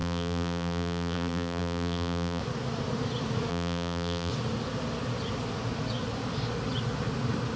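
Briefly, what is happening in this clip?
Steady, dense buzzing of a honey bee colony whose hive is being cut out, with many bees in flight around it, and scattered faint ticks.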